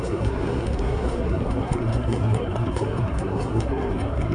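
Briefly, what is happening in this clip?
Steady road and tyre noise heard inside a car's cabin, from new studded winter tyres running on an ice-glazed motorway at about 80–90 km/h, a low, even rumble.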